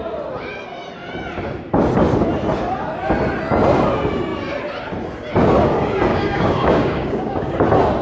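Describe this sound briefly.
Heavy thuds of wrestlers hitting each other and the wrestling ring's boards and mat.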